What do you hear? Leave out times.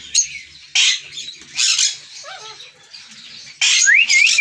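A group of caged parrots, green parakeets and yellow-orange sun conures, calling with shrill squawks and chirps, some in quick wavering runs of notes, with wing flapping between the calls.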